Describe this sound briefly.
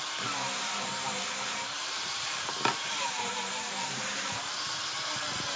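A hand-held power tool working wood, running under load with its pitch wavering.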